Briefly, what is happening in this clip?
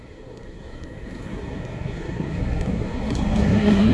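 Yamaha Tracer 700's parallel-twin engine heard on board while riding.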